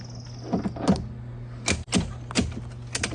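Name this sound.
ladder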